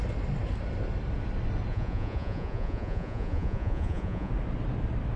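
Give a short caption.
Steady low rumble of distant road traffic, with no train passing.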